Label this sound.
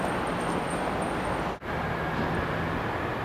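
city ambience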